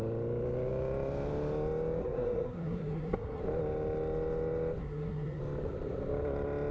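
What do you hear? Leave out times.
Motorcycle engine pulling through the gears.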